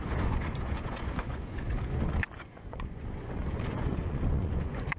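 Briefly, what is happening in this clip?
Mountain bike ridden fast down a dirt trail: wind rushing on the microphone, tyres on loose dirt, and the bike rattling and knocking over bumps. It eases off briefly a few times.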